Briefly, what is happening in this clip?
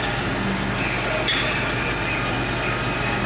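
Fire engine siren wailing in long, slow glides.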